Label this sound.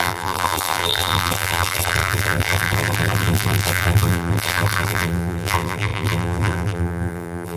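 plastic toys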